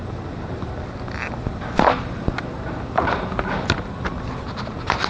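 A wire shopping cart loaded with bags knocking and rattling as it is handled and pushed: one loud knock about one and a half seconds in, then scattered lighter clicks and knocks.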